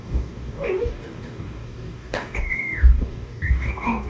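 Squeaky plush duck dog toy squeezed: a few short high squeaks, the longest about three-quarters of the way in, falling in pitch. A couple of dull thumps on the floor come with it.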